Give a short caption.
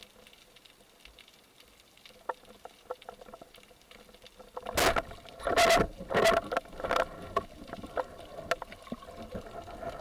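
Underwater sound during a spearfishing dive.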